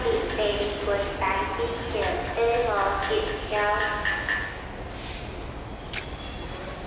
Kaohsiung Station - Broadcasting
Station broadcast messages, Sony ECM-MS907, Sony Hi-MD MZ-RH1
高雄市 (Kaohsiung City), 中華民國, 3 March 2012, ~08:00